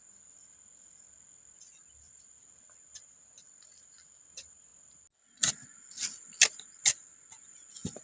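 A metal digging blade chopping into dry, crumbly soil: a run of about eight sharp strikes, roughly two a second, starting about halfway through. Before the strikes, only a faint steady high insect drone and a few light ticks.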